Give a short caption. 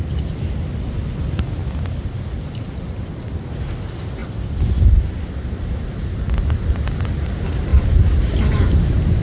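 Low wind rumble on the microphone through most of it.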